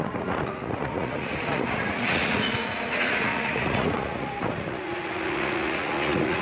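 Typhoon wind blowing hard: a loud, steady rush of noise with faint whistling tones running through it.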